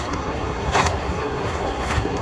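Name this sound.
shovel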